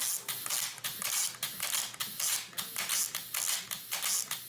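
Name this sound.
camera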